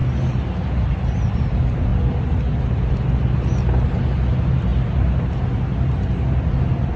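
Steady low outdoor background rumble, with a few faint high chirps.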